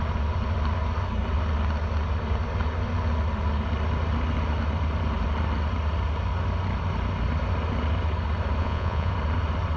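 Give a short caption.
A ferry underway: a steady low rumble of the ship's engines and rushing wake water, with wind buffeting the microphone.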